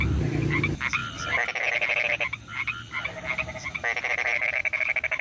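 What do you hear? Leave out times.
Chorus of frogs croaking: many short calls repeating rapidly.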